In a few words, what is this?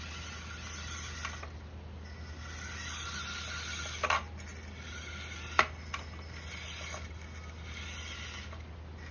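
RC car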